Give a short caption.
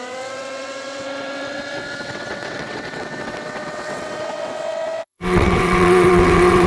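Evinrude outboard motor driving a fishing boat.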